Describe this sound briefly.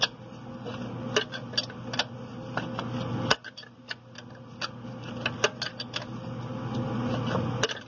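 Irregular metallic clicking and ticking of a 17 mm wrench turning out a turbocharger mounting bolt, with rustling of plastic between the clicks.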